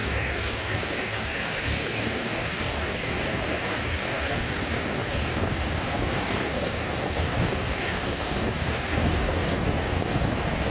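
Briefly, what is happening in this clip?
Motorboats running fast on open water.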